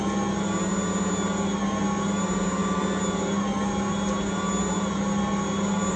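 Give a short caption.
Ankarsrum Original Assistant stand mixer running steadily, its motor turning the steel bowl while the roller kneads pizza dough: a constant hum whose higher tones waver in a slow, regular cycle, with a few faint ticks.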